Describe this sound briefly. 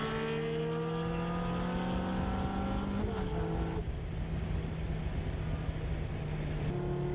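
Ferrari F430's V8 engine heard from inside the cabin while driving.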